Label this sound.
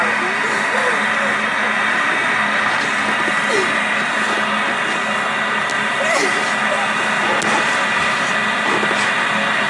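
dog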